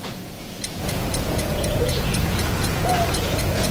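A clock ticking steadily, about four ticks a second, starting about a second in over a low room hum. A faint wavering tone sounds twice in the middle.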